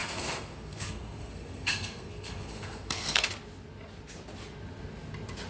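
A metal spoon clinking and scraping against a thin metal ramen pot while eating. There is one sharp ringing clink about two seconds in and a louder cluster of clinks around three and a half seconds in.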